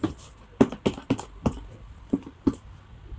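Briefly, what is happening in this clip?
Cardboard packaging being opened and handled, with plastic wrap crinkling and tearing, and irregular knocks and scrapes of boxes and a pan being moved.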